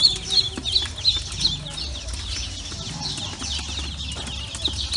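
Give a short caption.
A group of ducklings peeping in rapid, high-pitched strings, with pauses between runs.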